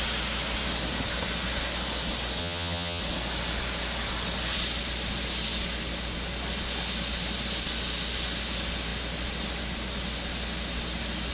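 Iwata HP-CS Eclipse gravity-feed airbrush spraying in a steady hiss of compressed air as candy yellow paint is laid along the lightning bolt's branches, swelling slightly a few times as the trigger is drawn back.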